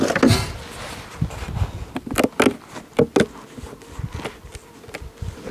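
Gloved hands working through loose straw on top of a wooden beehive box: irregular short crackles and knocks, a few of them sharp.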